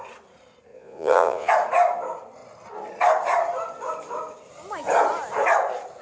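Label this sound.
dog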